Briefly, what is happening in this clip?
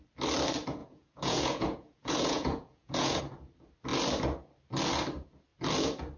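Ratcheting screwdriver driving the screws of a plastic brushcutter throttle handle housing.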